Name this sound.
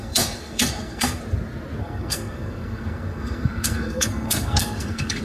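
hammer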